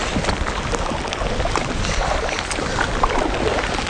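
Kayak being paddled through lake water in the rain: paddle strokes splashing over a steady hiss of rainfall, with scattered raindrop taps close by.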